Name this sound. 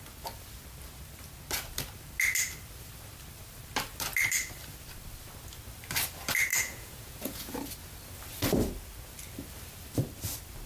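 clicker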